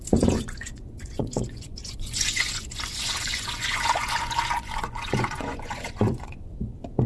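Milk-and-gelatin mixture poured from a plastic container into a glass baking dish, splashing and pouring steadily as the dish fills, then stopping near the end. A few soft knocks are heard along with it.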